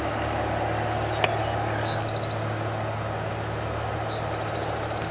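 Two short, high, rapid trills from a small animal, the second longer, about one and a half and four seconds in, over a steady low hum.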